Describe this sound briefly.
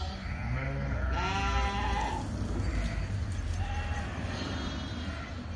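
Flock of sheep bleating, many separate calls one after another and overlapping, several with a quavering wobble.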